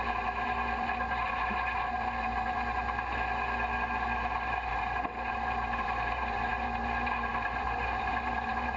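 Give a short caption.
Rollback tow truck's winch pulling a wrecked car up the tilted bed: a steady mechanical drone with a steady whine above it, unchanging throughout.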